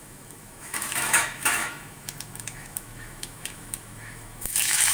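Small seeds ticking and popping in hot oil in a wok, after a brief clatter about a second in. Near the end there is a sudden, loud sizzle as green chillies drop into the oil.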